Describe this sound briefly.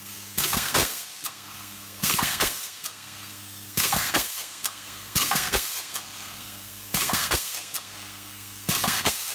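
Automatic plastic-eyelet clinching machine at work.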